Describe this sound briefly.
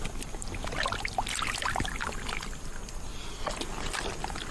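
Hands sloshing and scooping through shallow muddy water and wet mud, with irregular splashes and knocks.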